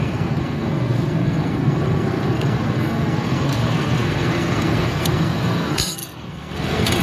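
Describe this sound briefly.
Steady low rumble of nearby road traffic and engines, with faint metallic clicks and clinks of door-lock parts being handled.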